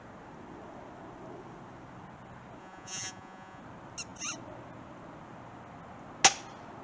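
Three short, high squeaks made by the hunter to get a feeding rabbit to lift its head, over a steady low outdoor hiss. About two seconds later comes a single sharp crack, the loudest sound: the shot of a Daystate Red Wolf pre-charged air rifle.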